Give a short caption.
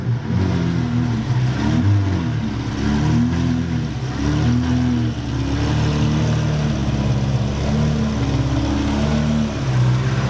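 Pagani Zonda HP Barchetta's V12 driven at low speed and revved, its pitch rising and falling over and over.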